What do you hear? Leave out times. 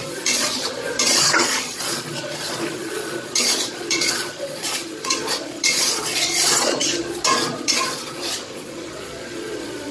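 Metal spatula scraping and knocking against a metal kadai in irregular strokes as a thick spiced masala of potatoes and boiled eggs is stirred. Under the strokes the masala sizzles in the oil. This is the kosha stage, the spices being fried down.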